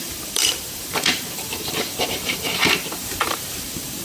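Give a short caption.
Scattered small clicks and taps from handling the metal chassis and tiny parts of an N scale model locomotive on a wooden tabletop, about seven in all.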